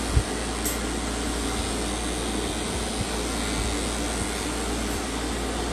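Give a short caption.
Steady whirring of a fan-like machine, with a few light clicks and knocks.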